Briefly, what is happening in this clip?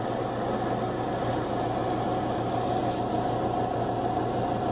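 A steady mechanical drone with a held mid-pitched tone, like an idling engine.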